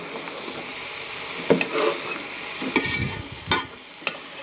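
A metal spoon stirring sliced potatoes and peas in a metal pot, the food sizzling in hot oil, with the spoon knocking and scraping against the pot about four times.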